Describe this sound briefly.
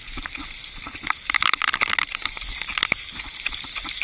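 Water spraying and splashing onto a GoPro's waterproof housing, in several louder gusts full of sharp crackling hits of droplets.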